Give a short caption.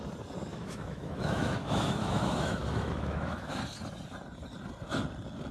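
Hose-fed roofing torch burning with a steady rushing flame, swelling and easing in surges as it heats a membrane patch to bond it over a roof drain. Now and then a sharp knock or scrape.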